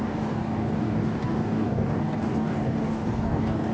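Underfloor diesel engine of an AEC Reliance bus running at a steady speed, heard from inside the saloon as a constant drone over a low rumble.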